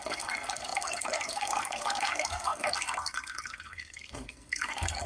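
A weak, thin stream of water from a refrigerator's plastic water-supply line splashing into a bucket of water. It thins out a little past the middle, then picks up again just before four and a half seconds in. The flow through the water filter is low, which the owner blames on a cheap replacement filter.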